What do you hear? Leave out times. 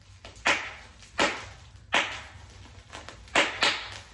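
Plastic bubble wrap squeezed by hand, its bubbles popping one after another.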